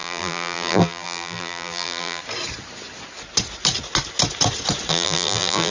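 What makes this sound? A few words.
knife chopping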